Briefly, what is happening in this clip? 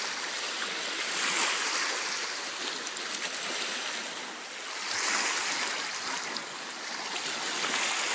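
Small waves lapping at the shore.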